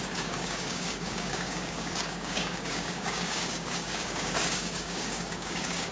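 Aluminium foil crinkling and rustling as it is lifted and rolled around a log of soft dough, over a steady hiss and a low hum.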